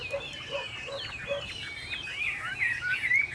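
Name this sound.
bird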